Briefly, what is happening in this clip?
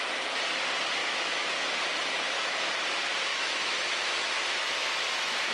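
High-wing microlight aircraft in steady cruise: its engine and propeller drone evenly under a heavy rush of airflow noise.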